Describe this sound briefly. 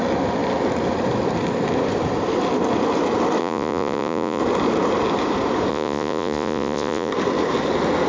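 Longboard wheels rolling on asphalt, a steady rumble that grows louder as the board picks up speed downhill.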